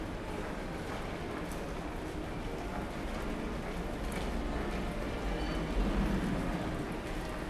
Wroclaw, train station, underpass
recording from an underpass at the main train station in Wroclaw. tourists, stallholders, buskers